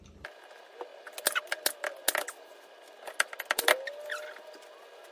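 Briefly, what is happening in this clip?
Upholstery fabric and a padded chair-seat board being handled, pulled and folded.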